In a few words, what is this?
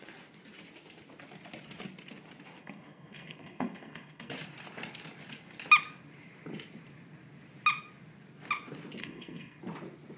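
squeaky toy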